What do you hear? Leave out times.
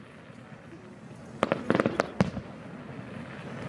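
Fireworks shells bursting: sharp bangs at irregular intervals, some alone and some in quick clusters of several.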